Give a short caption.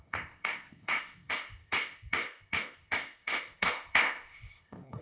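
Hammer driving a nail into a wooden chair seat.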